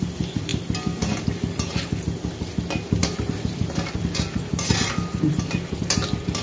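Dried red chillies and curry leaves frying in hot oil in a wok, with a steady crackling sizzle. A metal slotted spatula stirs them, with scattered sharp clicks and scrapes against the pan.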